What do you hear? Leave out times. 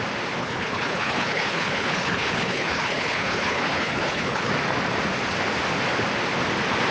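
Lake Superior waves breaking and washing over dark shoreline rocks.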